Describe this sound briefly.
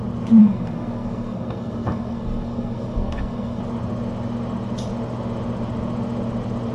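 A steady low hum, with a few soft knocks and clicks scattered through it.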